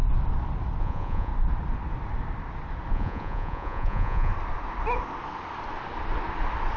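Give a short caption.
A small dog yapping in short, high barks.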